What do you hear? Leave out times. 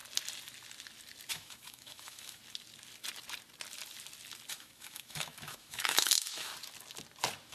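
Pink chewed-bubblegum-textured slime being stretched, folded and pressed by hand: a dense sticky crackle of small pops and clicks.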